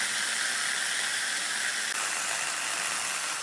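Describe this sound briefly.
Corded electric chainsaw cutting through a dry wooden stump, its motor running steadily in three stretches, the pitch sliding down as each cut ends.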